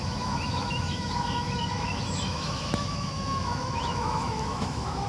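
Outdoor countryside ambience: a steady background hiss with short bird chirps scattered through it. There is a sharp click about halfway through and two more close together near the end.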